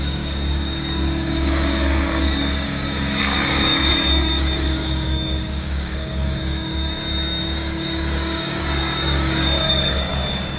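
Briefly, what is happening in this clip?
Mikado Logo 600 electric RC helicopter flying: a steady high whine from its motor and rotors, with the rotor sound swelling and fading several times as it manoeuvres and passes by.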